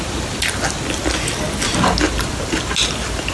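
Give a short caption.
Chewing and mouth smacks while eating pork curry and rice by hand.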